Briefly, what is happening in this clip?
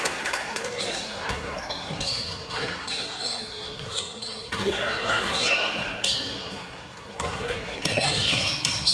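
Basketball game in a gym: a ball repeatedly bouncing on the court, with indistinct shouts and voices of players and spectators echoing in the hall.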